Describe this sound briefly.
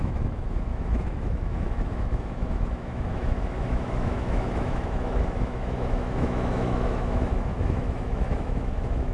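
Yamaha Tracer 9 GT's 890 cc inline three-cylinder engine running at a steady pace on the move, under heavy wind noise on the helmet camera's microphone.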